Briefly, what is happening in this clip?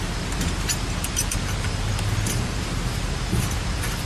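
A handful of light metallic clicks and clinks as a metal anti-rattle clip is worked by hand onto a disc brake caliper and pad, over a steady low hum.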